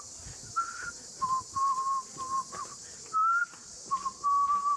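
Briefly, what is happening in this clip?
A person whistling a tune: one clear note that wanders up and down in short phrases with brief breaks between them.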